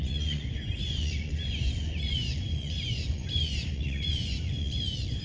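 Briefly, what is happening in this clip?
Wild birds singing: long runs of quick, repeated down-slurred chirps with a few short breaks, over a steady low rumble.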